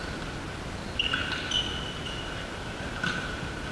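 Volleyball players' shoes squeaking faintly on a sports hall floor during a rally, with a sharp knock about a second in.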